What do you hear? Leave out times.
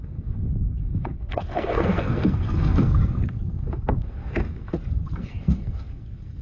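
Water splashing and lapping against a fishing kayak, with wind on the microphone and scattered knocks and clicks.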